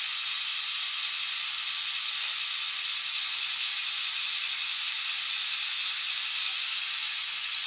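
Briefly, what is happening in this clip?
LEGO Technic Power Functions XL motor driving the plastic gear train of a bucket wheel excavator model: a steady whirring hiss with a faint high whine and a few faint clicks.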